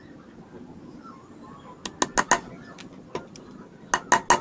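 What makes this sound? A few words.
hammer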